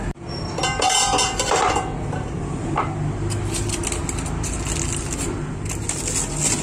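Metal cookware clatters and rings a few times about half a second in. Then aluminium foil crinkles over and over as it is peeled back, unsealing a pot of dum-cooked biryani.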